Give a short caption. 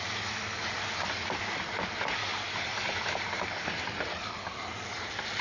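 Ground beef frying in a stainless steel pot on a portable gas stove, a steady sizzling hiss, with irregular clicks and scrapes of a metal spoon against the pot as the mince is stirred and broken up.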